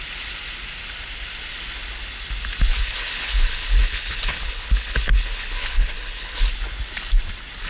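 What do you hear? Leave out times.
Shallow sea water sloshing and splashing in irregular bursts, with wind rumbling on the microphone.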